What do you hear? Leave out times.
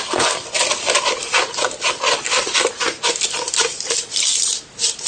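Poured-glue diamond painting canvas and its plastic cover film crinkling and crackling in irregular bursts as it is rolled up tightly by hand the other way to flatten its curl.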